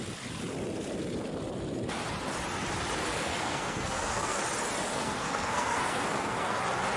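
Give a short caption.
Inline skate wheels rolling and splashing through puddles on wet asphalt and over snow, a steady rushing noise. Its loudness and tone change abruptly several times as one clip cuts to the next.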